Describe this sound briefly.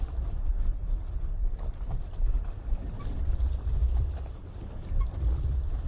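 Outboard-powered boat underway, with wind buffeting the microphone and a steady low rush.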